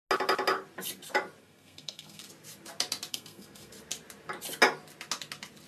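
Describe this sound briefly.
Small clicks and knocks of handling at a bathroom sink.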